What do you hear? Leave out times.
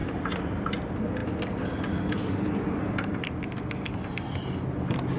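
A steady low mechanical hum under frequent short clicks and knocks, from wiring and parts being handled as wires are pulled through and fitted.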